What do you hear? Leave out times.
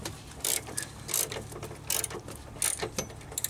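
Socket ratchet wrench clicking in irregular runs while undoing a rear shock absorber's top mounting bolt that is held with thread-locker.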